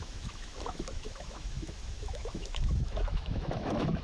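Wind rumbling on the microphone and water lapping at a rowboat, with splashing about three and four seconds in as a hooked perch thrashes at the surface beside the boat.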